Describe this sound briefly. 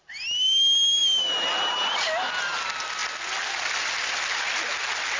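A woman lets out a high, rising wail of exaggerated mock crying.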